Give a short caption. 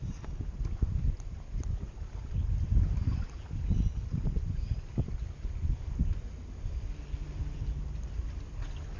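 Gusty wind buffeting the microphone over water lapping at the wharf, with a few light clicks.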